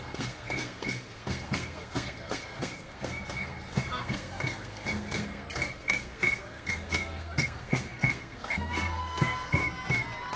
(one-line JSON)
{"title": "St. James's, London, UK - This Presidency Will Not Stand", "date": "2017-01-21 13:00:00", "description": "This is a recording of one of the chants sung on the Women's March on 21st January 2017, where many of us gathered - 100,000 or so according to the estimates - to protest against the threats to human rights and equality posed by the new US President. Recording cut short because once I joined in with the chanting, the audio got very peaky!", "latitude": "51.51", "longitude": "-0.14", "altitude": "31", "timezone": "GMT+1"}